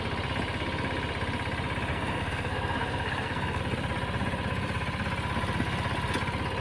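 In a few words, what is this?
tractor engine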